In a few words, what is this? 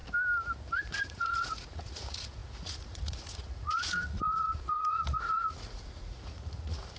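whistling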